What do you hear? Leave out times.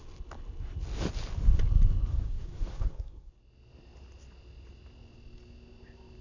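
Close rustling, clicks and knocks of an ice angler's clothing and gear moving near the microphone, with low rumble underneath and a couple of short falling sounds.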